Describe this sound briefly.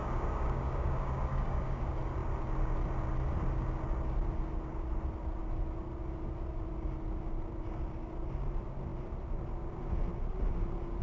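Leyland Olympian double-decker bus with a Gardner 6LXCT six-cylinder turbo-diesel and a Voith DIWA automatic gearbox, under way with a heavy low rumble.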